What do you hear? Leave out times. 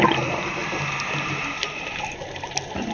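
Scuba diver breathing through a regulator underwater.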